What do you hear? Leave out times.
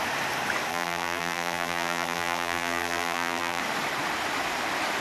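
Shallow mountain stream rushing and babbling over boulders in small rapids, a steady, even water sound.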